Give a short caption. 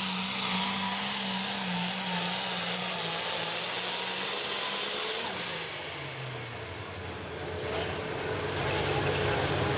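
Turbocharged diesel engine of an International 3488 Limited Pro Stock pulling tractor at full throttle under load, its note sagging slightly as the sled bears down.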